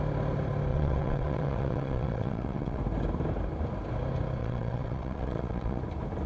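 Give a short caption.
Motorcycle engine running under way, with wind rumble on the microphone.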